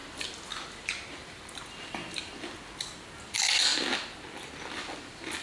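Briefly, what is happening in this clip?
A whole pani puri bitten and chewed.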